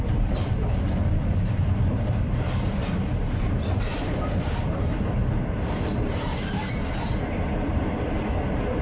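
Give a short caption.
Diesel-hauled passenger train running along the line: a steady low rumble of the coaches' wheels on the rails.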